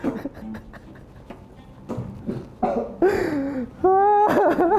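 A man gagging and groaning in disgust after swallowing a foul penalty drink of Thai tea mixed with mayonnaise. It is quiet at first with a few faint knocks, then there are louder wordless vocal sounds from about three seconds in.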